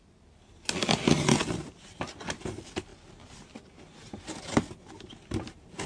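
Box cutter slicing through packing tape on a cardboard box: a rasping cut about a second in, then a run of short scrapes and clicks as the blade is drawn along the taped seam.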